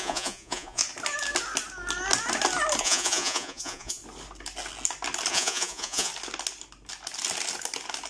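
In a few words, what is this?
plastic packaging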